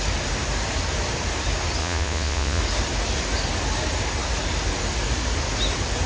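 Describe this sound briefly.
Steady outdoor background hiss with a low rumble, and a few faint, short, high bird chirps scattered through it.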